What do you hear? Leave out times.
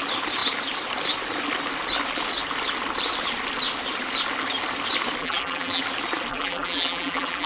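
Water trickling and splashing steadily, like a small stream.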